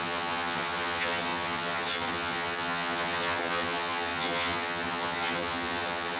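A Ragdoll cat's paws scratching and scraping at the cardboard inside a box, after a toy hidden there, in a string of short scratchy bursts; the loudest comes about one and a half seconds in. A steady hiss lies under it.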